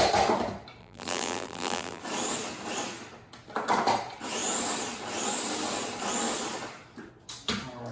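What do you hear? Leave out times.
Ninja electric food chopper pulsed by pressing down on its top, its motor running as it chops avocado and garlic: several short pulses.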